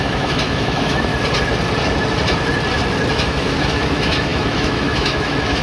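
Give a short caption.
Engine-driven farm machinery running steadily, with a steady high whine over the engine noise and a run of light, regular ticks.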